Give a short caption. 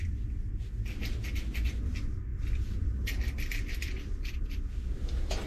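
Small brass pipe fittings clicking and scraping against each other as they are handled and screwed together, a run of light metallic ticks.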